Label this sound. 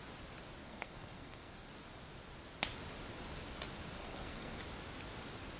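clicks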